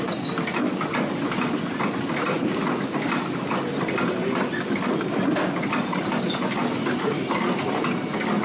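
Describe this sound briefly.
Potter's kick wheel spinning, its mechanism giving a steady low rumble with many irregular clicks and ticks. A wet sponge wipes the turning wheel head and splash pan, with short faint squeaks.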